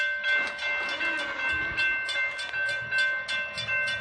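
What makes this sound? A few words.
crossing bell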